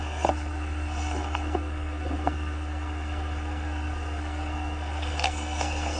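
A steady low mechanical hum with a faint steady tone above it, and a couple of light clicks, one about half a second in and one near the end.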